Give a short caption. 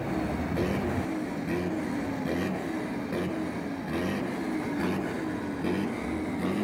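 Many farm tractors' diesel engines revving up and down together, their pitches rising and falling over and over in one continuous din.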